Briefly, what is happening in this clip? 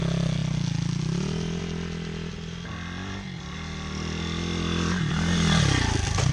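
Single-cylinder four-stroke pit bike engine being ridden, revving up and dropping back several times as the rider works the throttle through the grass.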